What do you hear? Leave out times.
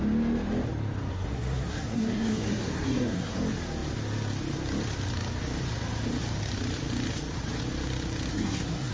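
ATV engine running as it is ridden slowly along a rough dirt trail, its note wavering up and down with the throttle.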